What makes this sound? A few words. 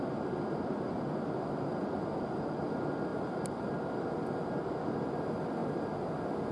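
train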